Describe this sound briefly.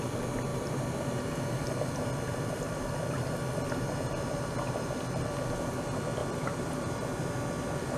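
Water churning and bubbling in a plastic tank stirred by an ultrasonic probe and a circulating hose, over a steady hum, with faint scattered clicks.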